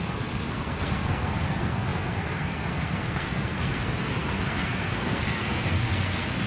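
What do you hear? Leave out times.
Ocean surf breaking and washing up a sandy beach, a steady even rush of noise.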